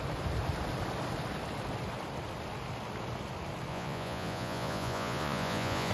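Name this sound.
running water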